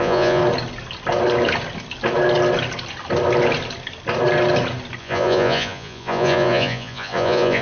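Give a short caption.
Electrolux LAC12 top-load washing machine agitating.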